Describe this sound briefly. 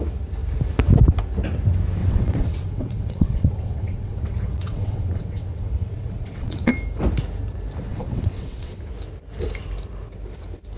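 Close-up eating sounds: chewing and wet mouth noises and fingers squishing and picking at rice and fish curry, with small clicks against the plates.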